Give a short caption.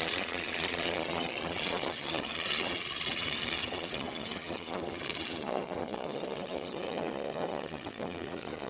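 Stolp SA-900 V-Star biplane's piston engine and propeller running at takeoff power as it lifts off and climbs past.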